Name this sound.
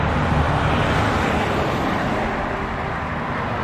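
freight train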